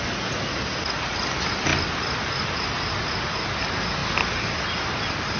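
Steady faint outdoor background hiss with a few faint clicks and knocks as the bolts of a plastic well cap are undone and the cap is lifted off the steel well casing.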